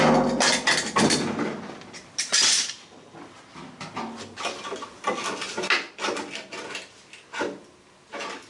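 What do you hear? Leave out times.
Metal clanking and scraping as rusty sheet steel is worked off a van's wheel arch with locking pliers.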